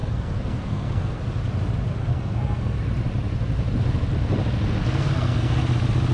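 Outdoor street noise dominated by a steady low rumble, growing slightly louder near the end, with faint voices.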